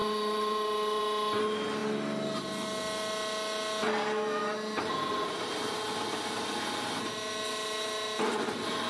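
Hydraulic brick-making press running: a steady hum with several tones from its hydraulic power unit, shifting in tone every few seconds as the press moves through its cycle, with the ram lifting from the mould and the feed box sliding in.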